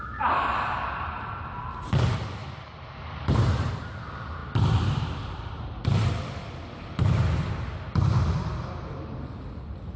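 A basketball bouncing on a hardwood gym floor: a sharp hit about half a second in, then six heavy thuds about a second or so apart, each echoing briefly in the hall.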